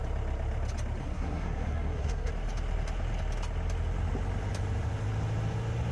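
Jeep engine running, a steady low drone, with a few light clicks over it.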